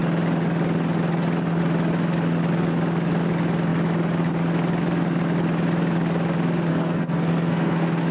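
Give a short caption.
Air Creation trike's Rotax 582 two-stroke twin engine and pusher propeller running at a steady speed with the trike on the ground.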